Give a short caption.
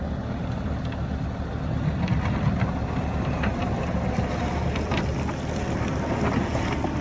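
Kubota SVL97-2 compact track loader's diesel engine running steadily under load as it pushes dirt and rock.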